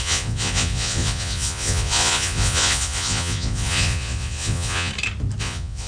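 Clear plastic packaging crinkling and rustling as it is handled and pulled open around a plastic miniature sprue, in a run of quick rustles that is loudest about two and a half seconds in.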